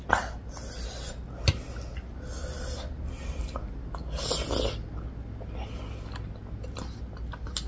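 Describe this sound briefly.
A person chewing and biting food close to the microphone, with wet mouth clicks and smacks.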